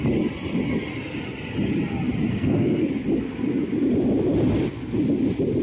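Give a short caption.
Engine of a tracked rice-hauling cart running as the cart crawls across harvested stubble, loaded with sacks of rice. The noise is rough and continuous.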